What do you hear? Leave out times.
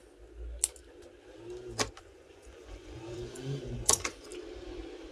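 Small metal parts clicking and tapping as hands fit a coaxial cable into a CB antenna base: a few sharp, separate clicks.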